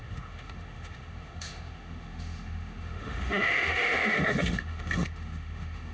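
A horse whinnying: one loud call of about a second and a half, starting about three and a half seconds in, followed by a short extra note.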